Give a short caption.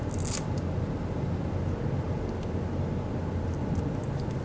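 Steady low room hum.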